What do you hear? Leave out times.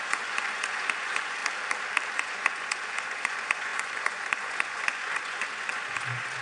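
A large audience applauding steadily, a dense wash of clapping with many single sharp claps standing out.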